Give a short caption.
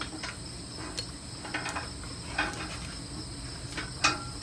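Steady high drone of insects in the summer field, with scattered light clicks and knocks of a lifting strap and chain being handled on a log at a sawmill.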